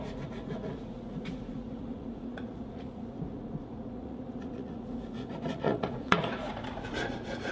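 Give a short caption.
A knife sawing and scraping through a cooked steak in a metal pan, in short rasping strokes, over a steady low hum.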